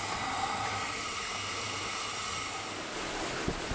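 Pork and vegetable stew simmering and sizzling in a thin wok over a gas burner, a steady rushing noise.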